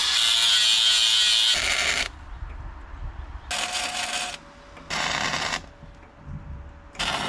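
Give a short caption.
Arc welding on the car's rusted sheet metal.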